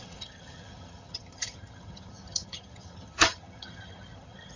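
Grated gruyère sprinkled by hand onto a tart on parchment paper: very quiet, with a faint low hum, a few soft ticks and one sharper click about three and a half seconds in.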